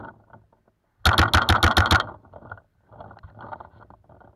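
Paintball marker firing a rapid burst of about eight shots in about a second.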